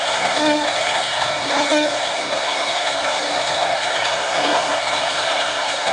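CNC router spindle running at high speed with a profile router bit cutting a scroll pattern into a wooden board: a steady whirring hiss, with a low hum that comes and goes.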